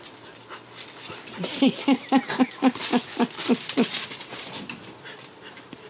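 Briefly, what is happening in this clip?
Two small dogs play-fighting.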